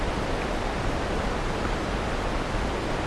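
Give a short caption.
A steady, even outdoor hiss with a few faint, short ticks scattered through it.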